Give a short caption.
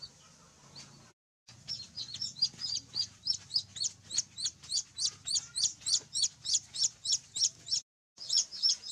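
A young chick peeping repeatedly.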